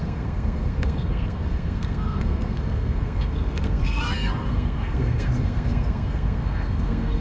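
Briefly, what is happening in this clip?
Distant players' voices calling across an open ball field over a steady low rumble.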